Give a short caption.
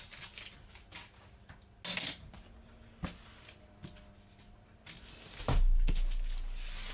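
Cardboard box and packaging being torn open by hand: repeated ripping and rasping of tape and cardboard, broken by sharp clicks and knocks.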